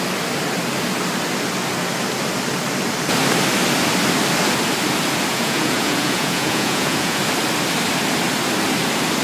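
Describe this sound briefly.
Steady rush of falling water from the Senga Falls waterfall and its gorge stream.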